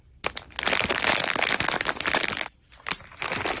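Plastic candy bags crinkling and crackling as they are handled and emptied, starting about half a second in, with a brief pause about two-thirds of the way through before the crinkling resumes.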